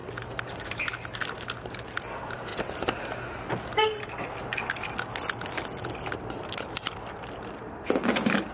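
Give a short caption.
Keys jangling and clinking in a carried bag while walking.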